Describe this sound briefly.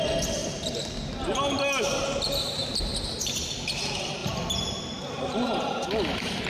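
A basketball bouncing on a hardwood gym floor during a game, with players shouting to each other, in a large sports hall.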